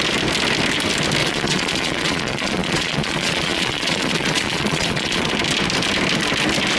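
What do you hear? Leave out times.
Heavy rain and hail pelting down in a dense, steady hiss.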